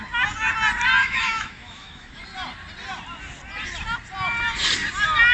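Distant shouting and calling voices of players and spectators across an open field, in two spells with a quieter lull between them.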